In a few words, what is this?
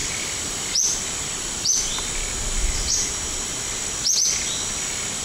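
bird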